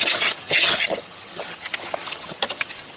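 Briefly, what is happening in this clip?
Knife shaving curls of wood from a branch to make feather sticks.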